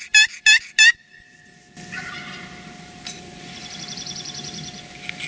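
A loud run of turkey yelps at about three a second; four yelps fall in the first second before the run stops. Quieter open-air ambience follows, with a faint fast high-pitched trill near the middle.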